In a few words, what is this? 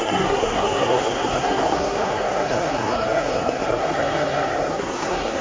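blowtorch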